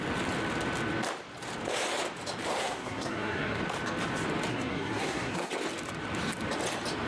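Aluminium sheet metal being bent by hand into a cone with a clamped steel bar as a lever: the sheet flexes and rattles, with several sharp metallic knocks.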